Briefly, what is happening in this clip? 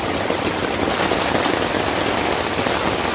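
Steady heavy rain falling on a tent's fly sheet and the gravel around it, heard from under the fly.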